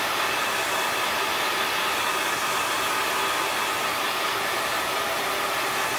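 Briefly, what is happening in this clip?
Handheld hair dryer running steadily: an even rush of air with a faint motor whine, blowing on freshly applied chalk paste to dry it.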